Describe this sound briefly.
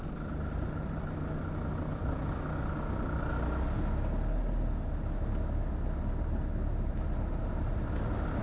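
Steady engine and road noise of a vehicle being driven slowly along a paved road, an even low rumble with no breaks.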